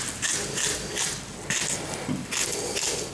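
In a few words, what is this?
knife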